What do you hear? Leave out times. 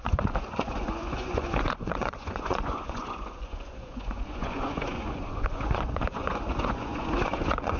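Kona Stinky mountain bike riding fast down a dirt trail over tree roots: tyres rolling on dirt, with constant knocks and rattles as it hits the roots.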